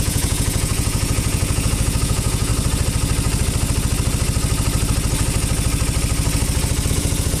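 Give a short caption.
Suzuki Raider 150 single-cylinder four-stroke engine idling steadily on a newly fitted OKO 28 mm carburetor, at about 1,500 rpm.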